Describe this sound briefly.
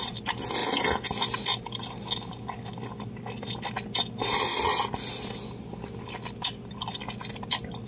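Close-up mouth sounds of a man eating instant cup ramen.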